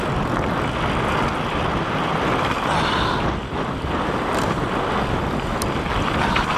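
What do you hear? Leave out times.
Wind rushing over the microphone together with the steady rumble and rattle of mountain bike tyres and frame running fast down a rocky dirt trail.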